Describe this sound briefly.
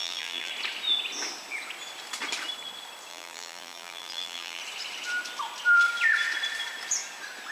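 Morning chorus of birds, several calling and singing over one another.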